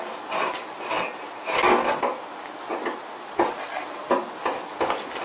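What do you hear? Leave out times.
Screwdriver backing out metal screws from the top cover of a Glunz & Jensen iCTP Platewriter 2400, giving a series of small metallic clicks and clinks.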